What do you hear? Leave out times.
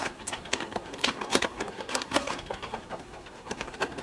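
Irregular plastic clicks and knocks from hands handling an Epson L120 printer's casing and ink tank unit.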